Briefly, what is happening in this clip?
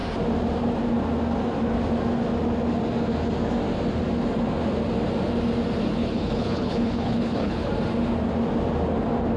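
Steady mechanical hum of station machinery: an unbroken drone with two steady humming tones under a wash of noise.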